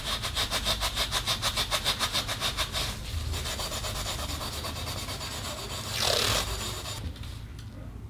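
An abrasive pad is rubbed quickly back and forth over the steel iron of a Stanley 75 bullnose plane by hand, about six strokes a second, to clean off rust. The rubbing then goes on more steadily, with a brief louder stretch, and fades out.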